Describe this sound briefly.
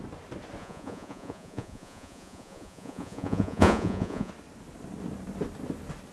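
Gloved paws rubbing and tapping on an inflated vinyl pool toy.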